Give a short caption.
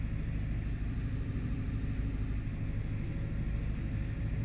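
Deutz DX 4.70 tractor's air-cooled diesel engine running steadily under load, heard from inside the cab, while it pulls a PTO-driven Mengele manure spreader at work.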